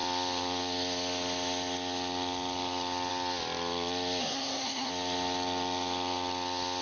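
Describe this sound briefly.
Tabata 32 cc two-stroke backpack brush cutter running steadily at high speed as its eight-line nylon head cuts tall grass.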